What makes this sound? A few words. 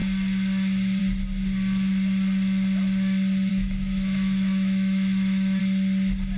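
CNC mill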